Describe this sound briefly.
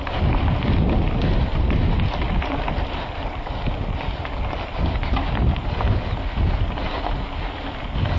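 Wind rushing over the microphone of a mountain bike moving along a dirt trail.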